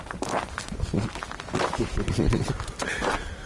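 Irregular footsteps scuffing and crackling on leaf-strewn ground, with scattered rustles.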